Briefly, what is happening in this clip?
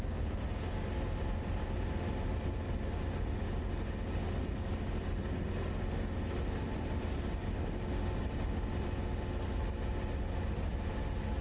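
Steady low rumble of a vehicle's engine and tyres, heard from inside while cruising at highway speed.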